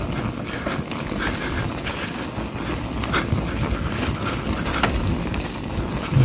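Wind rumbling on the microphone during a bicycle ride, with scattered light clicks and rattles; the rumble grows louder near the end.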